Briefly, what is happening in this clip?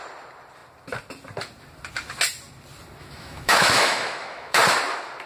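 Competition gunfire.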